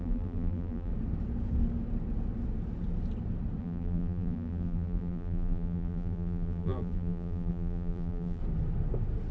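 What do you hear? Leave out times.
Steady low rumble of a car driving at moderate speed through city streets, heard from inside the cabin: engine and tyre noise.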